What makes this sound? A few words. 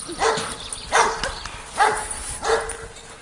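dog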